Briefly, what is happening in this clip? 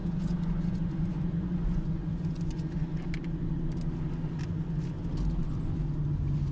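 A car driving slowly, heard from inside the cabin: a steady low engine drone with tyre and road noise.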